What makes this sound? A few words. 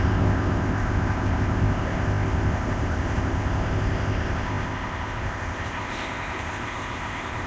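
truck engine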